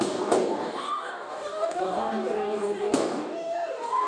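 Balloons bursting as they are squeezed: three sharp bangs, two close together at the start and one about three seconds in, over the voices of people talking in a hall.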